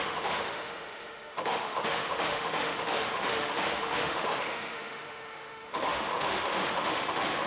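LVD Delta 1250 LB CNC punch press punching sheet metal in rapid runs of strokes, about five or six a second. The strokes die down briefly about a second in and again around five seconds in, then start up again.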